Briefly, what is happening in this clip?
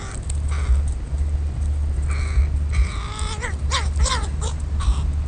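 Young crows calling.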